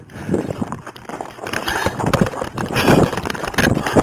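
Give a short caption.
Footfalls and gear jostling against a police officer's body-worn camera as he moves on foot: a quick, uneven run of knocks and rubs.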